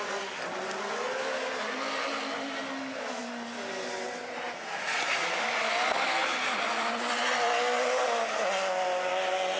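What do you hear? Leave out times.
Peugeot 208 rallycross car's engine revving hard, its pitch climbing and dropping repeatedly with gear changes and throttle lifts.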